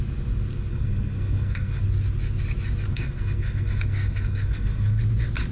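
Hands handling wires and hard plastic parts: scattered small clicks and scratches, over a steady low hum.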